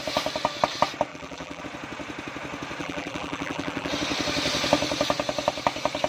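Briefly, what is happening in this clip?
Engine-driven mobile circular sawmill running steadily while its large blade rips waru logs lengthwise.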